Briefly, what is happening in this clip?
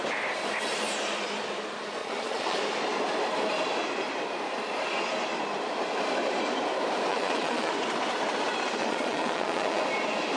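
Freight train cars rolling past at close range: a steady loud rumble and clatter of steel wheels on the rails that continues without a break.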